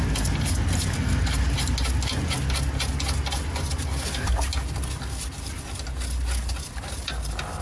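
Scattered light clicks and taps of gloved hands fitting small screws back into a brake caliper, over a steady low rumble.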